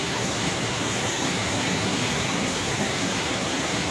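Steady, loud rush of muddy floodwater from an overflowing river surging through the channel.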